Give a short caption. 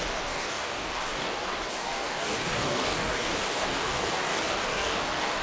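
Ocean surf on a beach.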